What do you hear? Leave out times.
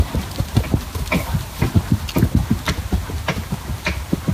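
Hoofbeats of a ridden horse trotting on sand arena footing.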